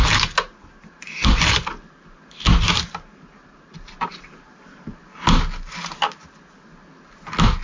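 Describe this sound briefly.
Kitchen knife slicing jalapeño peppers on a plastic cutting board.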